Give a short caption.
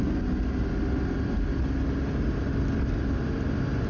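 Car engine and road noise heard from inside the cabin.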